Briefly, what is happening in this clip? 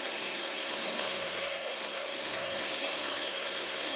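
Small electric stand mixer running steadily, its motor beating a runny flour, yeast and water batter for bagel dough.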